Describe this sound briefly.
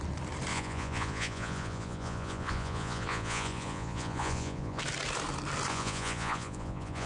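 Clear plastic shrink-wrap crinkling and tearing as it is peeled off a sticker album, with scattered sharp crackles over a low rustle of handling.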